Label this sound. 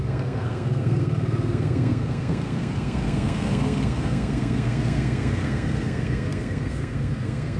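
street traffic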